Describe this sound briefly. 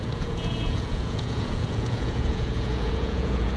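Auto-rickshaw engine running steadily close by, a low rumble.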